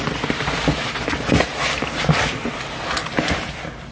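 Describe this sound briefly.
A large cardboard shipping box and the packaging around it being handled: scattered rustles and knocks.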